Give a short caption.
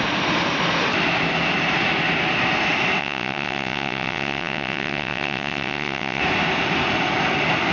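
Jet airliner engines running at low power on the apron.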